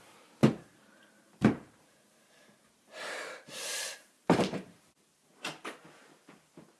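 Banging on a closet door from the inside to break out: three heavy thumps about a second apart, a rustling swish, then another thump and a few lighter knocks.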